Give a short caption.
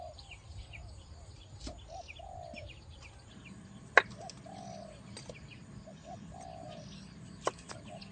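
Birds calling.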